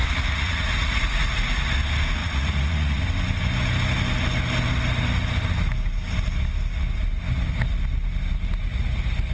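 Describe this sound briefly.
Single-engine seaplane's propeller engine running through a water landing, under a loud rush of wind and water on an outside-mounted microphone.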